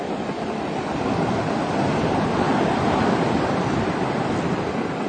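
Sea surf breaking and washing up a sandy beach: a steady rushing noise that swells to its loudest about halfway through, then eases.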